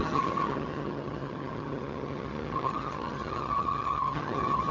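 Surf washing onto the beach, with wind on the microphone, and a spinning reel being cranked to bring in a hooked fish. The reel gives a wavering whine briefly at the start and again from about three seconds in.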